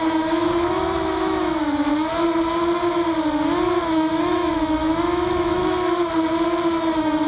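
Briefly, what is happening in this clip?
Walkera F210 racing quadcopter's brushless motors whining in flight, picked up by the onboard camera: one steady pitched hum whose pitch dips and rises several times as the throttle changes.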